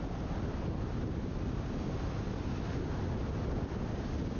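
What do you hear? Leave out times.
Loud, steady wind rush over the microphone of a camera carried by a skier tucked straight down a groomed run at about 50 mph.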